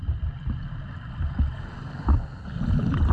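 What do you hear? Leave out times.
Scuba diver breathing through a regulator, heard underwater.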